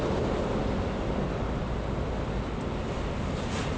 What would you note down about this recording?
Strong gusts of wind interspersed with moments of calm as Storm Eunice passes over Kentish Town. Recorded with a Zoom H4-n